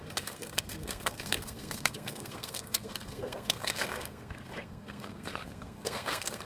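Scattered clicks and crunches of gravel shifting underfoot and of fishing gear being handled at the water's edge, over a faint steady hum.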